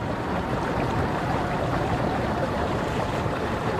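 Steady outdoor sea-and-wind noise: calm water washing against a harbour shore, with wind on the microphone, fading in at the start.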